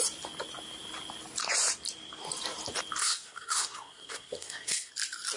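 Close-miked eating of masala Maggi instant noodles: wet chewing and slurping of noodle strands, with sharp louder mouthfuls just after the start, about two seconds in and near the end.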